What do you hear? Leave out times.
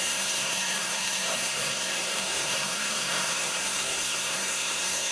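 CNC wire-cutting machine running steadily: a whirring hiss with a high whine, its cutting wire running over pulley wheels as it slices through a foam slab.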